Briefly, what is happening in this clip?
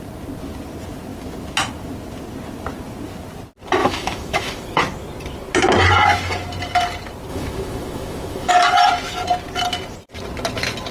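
Wooden chopsticks tapping and clinking against a tray and a porcelain platter as mini pancakes are moved across, with scattered sharp clinks of dishes.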